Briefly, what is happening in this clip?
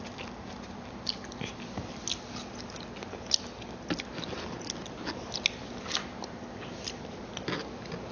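A person biting into and chewing a cheeseburger, with many short, irregular mouth clicks and smacks.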